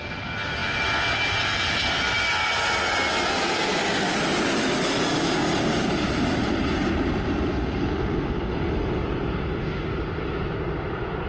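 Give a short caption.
A Boeing 737-700's twin CFM56-7B turbofan engines at takeoff thrust.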